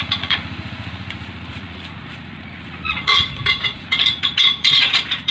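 Several sharp metallic clinks, a run of them from about three seconds in, as tools and metal parts are handled against a steel truck chassis, over an engine running steadily in the background.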